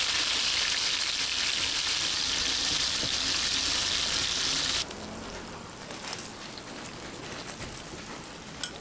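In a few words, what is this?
sizzling butter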